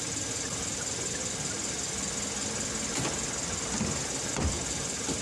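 Remote-started car idling steadily. A few sharp clicks and a thump come between about three and four and a half seconds in, as the driver's door is unlatched and opened.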